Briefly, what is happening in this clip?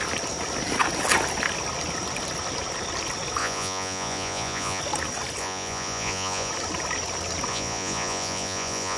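Shallow creek water running over rocks in a steady trickle.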